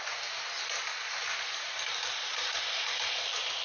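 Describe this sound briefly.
H0-scale model train, a class 218 diesel locomotive model hauling double-deck coaches, running on metal track: a steady rushing hiss with many sharp clicks from the wheels on the rails.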